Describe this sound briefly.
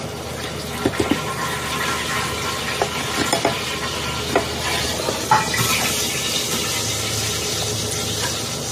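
Close-up eating sounds of fried chicken and rice eaten by hand: chewing and pulling at the chicken, with scattered sharp clicks and taps.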